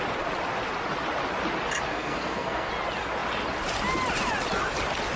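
A held soundtrack chord cuts off just after the start, leaving a steady rush like flowing stream water. A few faint bird chirps come in the second half.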